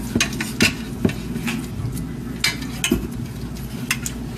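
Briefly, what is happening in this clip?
Hands pressing and shaping raw ground-beef meatloaf mix in a small roaster pan: scattered light clicks and taps against the pan at irregular intervals, a few sharper than the rest, over a faint steady low hum.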